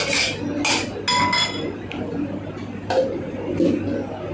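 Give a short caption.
Steel mixer-grinder jar knocked and clinked against a glass bowl while the ground betel-leaf paste is tipped out: a quick run of sharp metallic clinks, some ringing briefly.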